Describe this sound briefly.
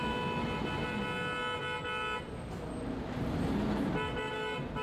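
A vehicle horn held in two long, steady blasts.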